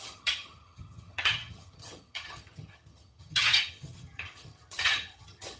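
Double kali sticks clacking together in a partner drill: sharp wooden strikes in an uneven rhythm, roughly one or two a second, the loudest near the middle, with low thuds between them.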